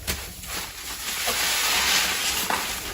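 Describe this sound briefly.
Foam-soaked kitchen sponges squished by hand over a pot of soapy water.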